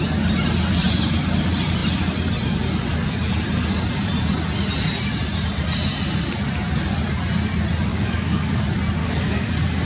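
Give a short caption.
Steady outdoor background noise: a low rumble under a constant high-pitched drone.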